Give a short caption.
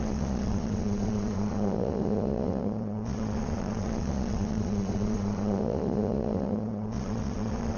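Electric motor and propeller of a quarter-scale Hangar 9 J3 Cub RC plane being gradually throttled up.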